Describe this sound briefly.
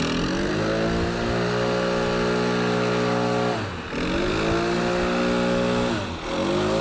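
Gas backpack leaf blower running at full throttle with a steady high-pitched drone. The throttle is let off several times and the engine revs back up each time.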